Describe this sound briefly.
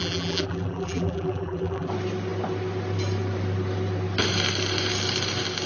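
Electric arc welding on a steel excavator swing pinion shaft.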